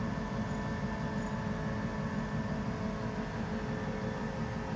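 Diesel locomotive standing and idling steadily: a low engine rumble with a few constant whining tones above it.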